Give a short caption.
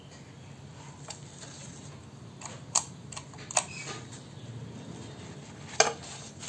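Small clicks and knocks from a Ricohflex twin-lens reflex camera's metal parts as it is handled and closed.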